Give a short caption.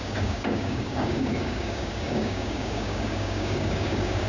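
Automated assembly machine with Epson SCARA robot arms and a rotary index table running: a steady low hum.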